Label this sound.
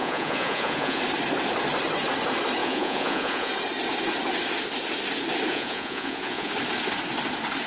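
train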